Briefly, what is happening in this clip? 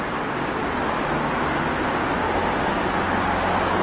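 Diesel bus engine running and pulling away.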